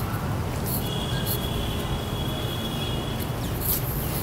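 Kittens eating: faint, scattered small clicks and scratches of chewing over a low steady rumble. A thin, steady high tone lasts for about two and a half seconds from about a second in.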